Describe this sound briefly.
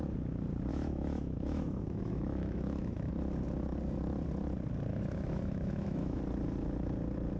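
Sport quad ATV engine running under way, its pitch shifting up and down as the throttle changes, with scattered sharp clicks and clatter from the ride.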